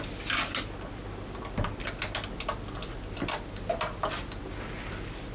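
A front door's metal lock and handle being worked by hand: a quick, uneven run of clicks and rattles lasting about five seconds, then stopping.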